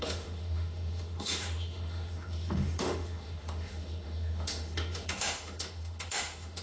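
Metal spoon stirring greens and grated coconut in a steel wok, scraping and clinking against the pan in irregular strokes, the sharpest knocks around the middle, over a steady low hum.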